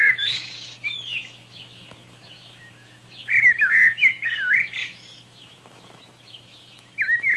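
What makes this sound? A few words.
songbird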